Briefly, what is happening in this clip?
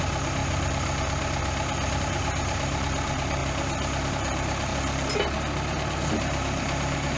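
The four-cylinder turbo diesel of a 1986 John Deere 410C backhoe running steadily near idle. Its note shifts up and down a few times.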